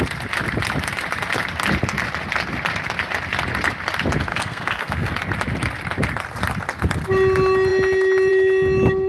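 Crowd applauding, a dense patter of many hands clapping. About six and a half seconds in, a single steady horn blast of one pitch sounds over it for about two seconds.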